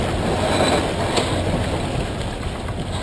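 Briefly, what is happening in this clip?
Wind buffeting the microphone and water rushing past the hull of a sailboat under way, a steady, heavy noise.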